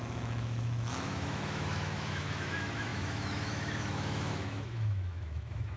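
Monster truck engine running loudly, louder and fuller for a few seconds from about half a second in, then dropping in pitch near the end.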